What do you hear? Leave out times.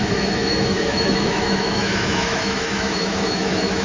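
Baldwin 2-8-0 S160 steam locomotive hissing steam steadily, with a constant thin high whine over the hiss.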